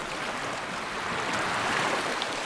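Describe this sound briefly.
Small waves washing on the shore.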